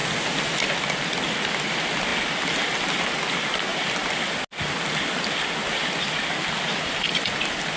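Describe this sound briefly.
Steady rush of flowing river water, with a few short, sharp clicks and taps scattered through it.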